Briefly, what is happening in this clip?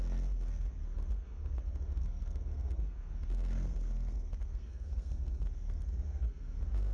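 Deep bass from two 12-inch Kicker Comp subwoofers playing loud in a 2008 Mitsubishi Lancer, heard from outside at the trunk. It comes across as a heavy, shifting low rumble with little heard above it.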